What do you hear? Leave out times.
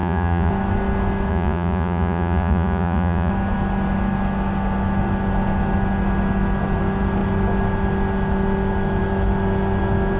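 JR 475 series EMU heard from the vestibule of its motor car: the MT54 DC traction motors and 19:80 reduction gears whine at a steady pitch over the rumble of wheels on rail, with the train running at a steady speed.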